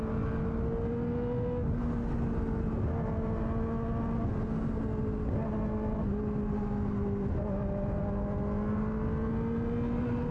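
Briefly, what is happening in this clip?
Kawasaki ZX-10R inline-four engine running under way at cruising speed, its pitch rising and falling gently with the throttle.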